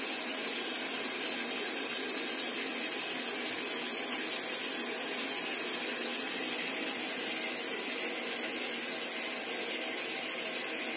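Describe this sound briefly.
A steady, even hiss with no separate events.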